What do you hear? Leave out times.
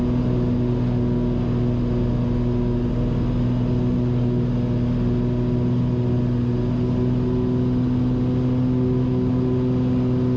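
Cessna 340's twin piston engines and propellers droning steadily in the cabin on final approach.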